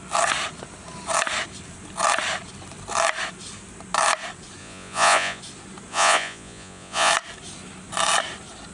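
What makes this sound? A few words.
kitchen utensil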